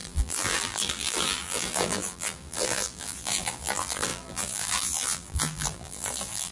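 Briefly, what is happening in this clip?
Hands squeezing and pulling soft clay and slime, making irregular sticky crackles, pops and tearing sounds.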